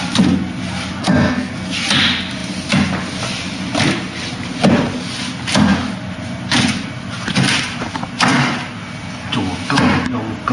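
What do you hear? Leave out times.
Hands and forearms striking a Wing Chun wooden dummy's wooden arms and trunk.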